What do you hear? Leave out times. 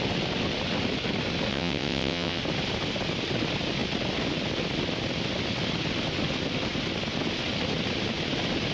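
Steady wind rush over the microphone of a moving 2003 Harley-Davidson V-Rod, with the bike's liquid-cooled V-twin engine running steadily beneath it.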